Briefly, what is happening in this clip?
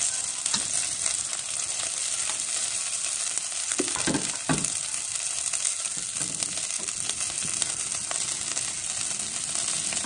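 Bánh xèo batter frying in hot oil in a pan, a steady sizzle.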